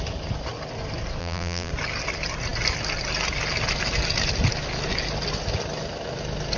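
A car's engine running steadily under a rushing hiss that grows louder about one and a half seconds in and eases again a few seconds later: the car is stuck and slipping in fresh snow.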